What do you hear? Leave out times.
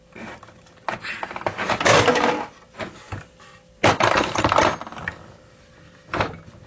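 Wooden lathe parts being handled and fitted together: irregular knocks, thunks and scrapes of wood on wood.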